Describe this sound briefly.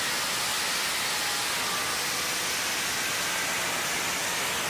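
Pulling semi truck's engine at full throttle under the heavy load of the pull.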